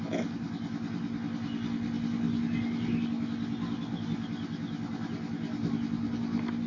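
A small engine running steadily, a low even hum, with a few faint high chirps about two and a half seconds in.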